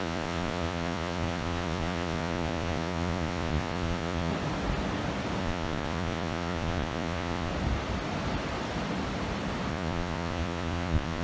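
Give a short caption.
Ocean surf breaking and washing up a sandy beach: a steady, unbroken rush of noise with a few slightly louder swells. Wind buffets the microphone underneath, adding a low, fluttering rumble.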